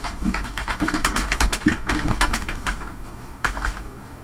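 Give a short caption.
Typing on a computer keyboard.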